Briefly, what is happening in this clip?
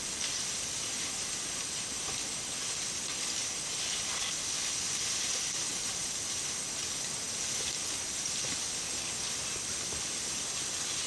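A steady, high-pitched chorus of insects buzzing.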